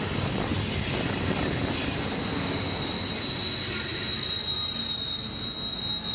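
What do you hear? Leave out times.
BNSF diesel-hauled double-stack intermodal train rolling past.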